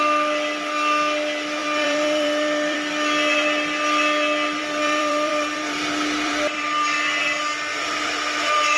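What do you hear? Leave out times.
An electric power tool in a woodworking shop, running steadily with a constant motor hum under a rasping, fluctuating noise of wood being worked.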